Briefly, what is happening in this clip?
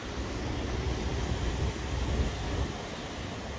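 Steady outdoor street background: a low rumble with an even hiss over it, typical of traffic noise.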